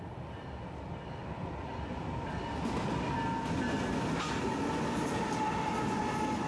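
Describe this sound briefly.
Double-stack intermodal freight train passing over a grade crossing.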